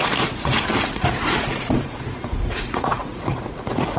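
A cardboard trading-card box handled by hand: the packaging rustles and crinkles, with a sharp tap about two seconds in and another a second later.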